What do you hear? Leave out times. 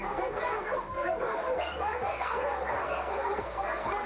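A chorus of many kennel dogs barking and yelping at once, a loud, unbroken din with no let-up.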